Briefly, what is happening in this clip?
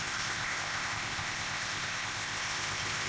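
Kia Rio engine idling steadily, its alternator drive belt running while water is trickled onto the belt to test whether the belt itself is what squeals. The belt turns out to be glazed and squealing, due for replacement.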